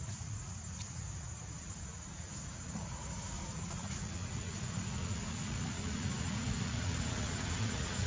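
Steady high-pitched drone of insects, with a low engine hum underneath that grows louder toward the end.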